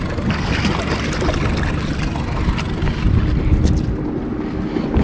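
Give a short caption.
Boat motor running steadily at trolling speed, with wind buffeting the microphone and water against the hull.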